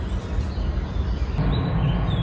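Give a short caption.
Birds chirping here and there over a steady low rumble.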